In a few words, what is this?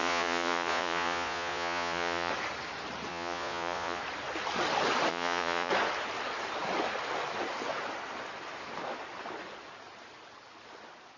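ocean waves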